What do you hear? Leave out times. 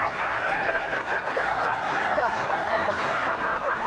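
A crowd laughing hard, many people's laughter overlapping without pause: the so-called holy laughter of a charismatic revival meeting.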